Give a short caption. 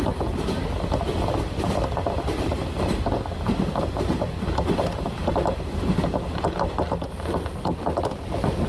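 Diesel railcar running at speed, heard from inside the passenger cabin: a steady low rumble with the wheels clattering over rail joints in irregular clusters of knocks.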